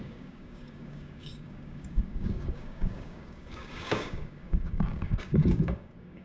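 Workbench handling noise: several knocks and clunks of metal parts and tools, with a short rustle about four seconds in, then quieter near the end.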